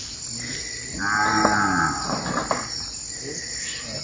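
A cow mooing once, faint, a single call of just over a second that rises and falls in pitch, about a second in.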